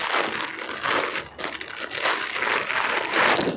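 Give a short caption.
Clear plastic bag crinkling and rustling as a folded shirt is worked out of it by hand.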